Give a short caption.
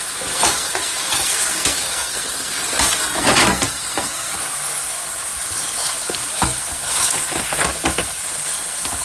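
Chicken curry sizzling in a nonstick pan as cubes of butternut squash are tipped in and stirred with a spatula.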